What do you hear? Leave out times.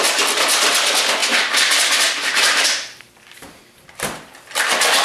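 Cast lead bullets and BBs rattling inside a plastic container shaken hard by hand, tumbling the bullets in orange powder-coat powder to coat them.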